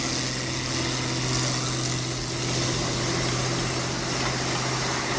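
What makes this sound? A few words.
locomotive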